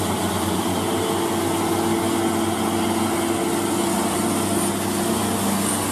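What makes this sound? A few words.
truck engine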